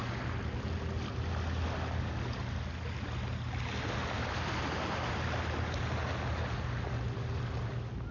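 Small waves washing onto a gravel beach, swelling midway, over a steady low hum. Near the end a red-winged blackbird gives a short, buzzy call.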